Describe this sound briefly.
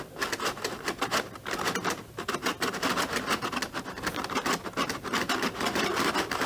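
Cardboard mutoscope being hand-cranked: its stack of picture cards flicks one after another past the stop, making a fast, continuous clatter of small card clicks. The clicking comes in spells with several short breaks where the cranking pauses.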